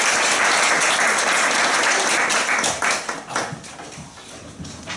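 Audience applauding, dying away about three seconds in to a few scattered claps.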